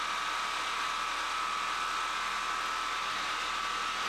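Reciprocating saw running steadily, its blade cutting a vinyl-coated 1/8-inch steel wire rope clamped in a vise, with a steady whine over the buzz of the stroke.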